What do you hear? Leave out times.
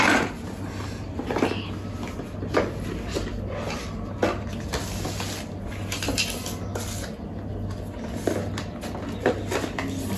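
A smartphone's cardboard retail box being handled and unpacked by hand: scattered light taps, scrapes and rustles of cardboard.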